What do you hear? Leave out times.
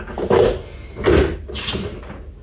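Plastic interior door panel of a Toyota GR Supra being snapped back onto the door by hand: a couple of softer knocks.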